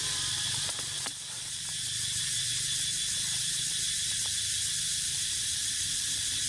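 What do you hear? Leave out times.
Steady outdoor insect drone, a continuous high-pitched buzzing chorus, over a low rumble.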